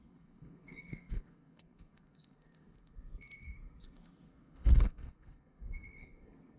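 Small birds calling at a seed pile in the snow: a short whistled note repeated every two to three seconds and two sharp, very high chips. About four and a half seconds in there is a loud, brief flutter of wings as a northern cardinal takes off close to the microphone.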